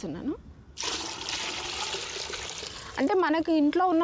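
Water poured from a plastic tub into a bucket of beetroot liquid, diluting the fertilizer. A steady rushing splash starts about a second in and lasts about two seconds.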